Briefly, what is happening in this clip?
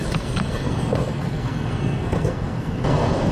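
Kitchen knife cutting raw potato and sweet potato against a hard board, an irregular run of sharp taps as the blade strikes through. Steady wind on the microphone and surf underneath.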